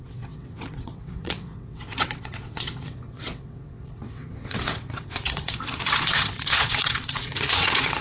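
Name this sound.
booster pack wrapper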